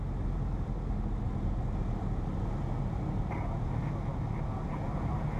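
Cessna Cardinal's single piston engine and propeller droning steadily, heard from inside the cabin.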